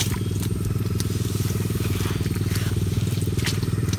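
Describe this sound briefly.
Hands digging a crab out of its burrow in wet mangrove mud.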